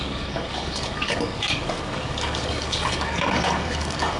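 A few faint light clicks and clinks, scattered and irregular, over a low room hum.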